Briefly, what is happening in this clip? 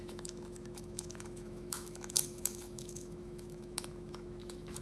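African grey parrot cracking and chewing seed treats in its beak: scattered sharp cracks and crunches over a steady low hum.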